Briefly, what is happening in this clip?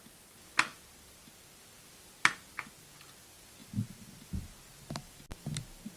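Screwdriver clicking against the calibration screw of a Condor MDR3 air-compressor pressure switch while the screw is turned to set the cut-in and cut-out pressure: sharp irregular clicks, about seven.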